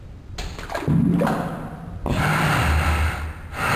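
Applesauce pouring and plopping into a toilet bowl's water, played back in slow motion, mixed with slowed-down laughing and breathing. It starts about half a second in, and a louder splashing stretch follows about two seconds in.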